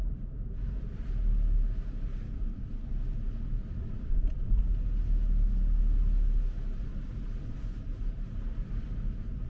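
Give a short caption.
Car driving on the road: a steady low rumble of engine and tyres.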